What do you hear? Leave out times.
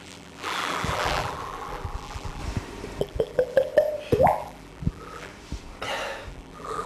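Beatboxing into a handheld microphone: breathy hisses, a few sharp clicks and a short rising squeak.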